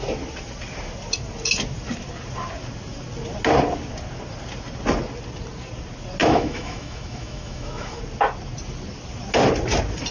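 Sharp clinks and knocks, five or six of them a second or two apart, the loudest near the end, over a quiet background.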